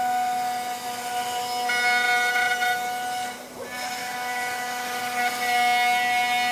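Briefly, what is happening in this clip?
CNC router spindle whining at a steady pitch as it makes a facing pass across a hardwood board. The loudness swells and fades.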